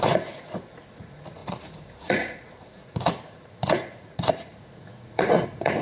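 Kitchen knife slicing through an onion and knocking on a wooden cutting board: about eight sharp knocks at an uneven pace.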